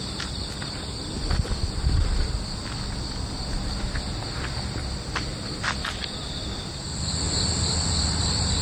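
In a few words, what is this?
insects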